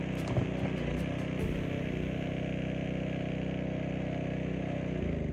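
Gas-engine pressure washer running steadily, with the hiss of the water spray for about the first two seconds. Near the end the engine is shut off and its pitch falls as it winds down.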